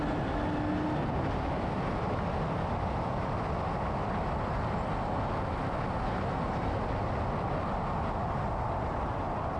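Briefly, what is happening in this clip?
A car's engine pulling hard around a race track under heavy wind and road noise.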